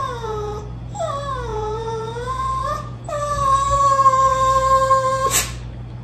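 Boston Terrier whining to beg for food: three high-pitched whines, the first two falling in pitch and the last one long and held steady, ending abruptly in a brief sharp sound.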